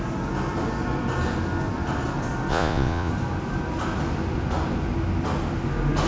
École supérieure d'art d'Aix-en-Provence - stairway ambience